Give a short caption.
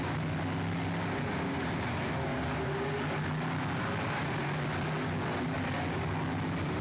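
Race car engines running loud and continuous, their pitch rising and falling in waves as the cars speed up and slow down.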